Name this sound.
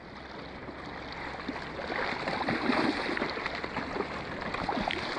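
river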